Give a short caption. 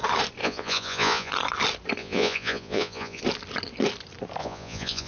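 Bites into crispy deep-fried chicken batter and chewing, the crust really crunchy, with dense crackling throughout.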